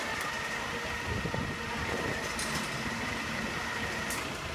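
Flatbed recovery truck running as it loads a car onto its tilted bed, with a low engine rumble and a steady high whine that cuts off near the end.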